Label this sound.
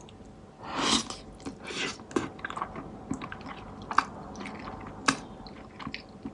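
chewing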